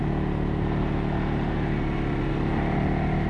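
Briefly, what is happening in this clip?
ATV engine running steadily with a low, even drone, its pitch shifting slightly a few times.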